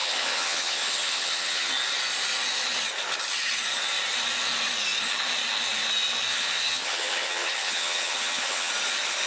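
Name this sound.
angle grinder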